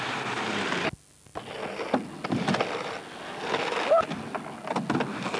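Skateboard wheels rolling on concrete and the ramp, with scattered clacks and knocks of the board. The sound cuts out completely for a moment about half a second in, and a short rising squeal is heard about halfway through.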